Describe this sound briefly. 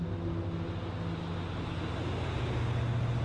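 A string of sports and tuned cars driving past one after another, their engines revving and accelerating hard through the gears, with engine notes rising and falling.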